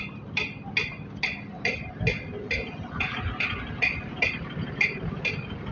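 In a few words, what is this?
clicking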